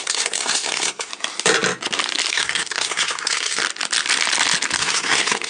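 Printed plastic hockey card surprise bag crinkling continuously as it is handled and opened by hand, a dense crackly rustle of fine clicks.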